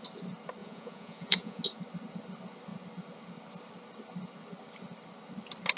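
Light clicks and taps of plastic printer drum-unit parts being handled and fitted together by hand, a few scattered clicks with a louder pair about five and a half seconds in, over a faint low steady hum.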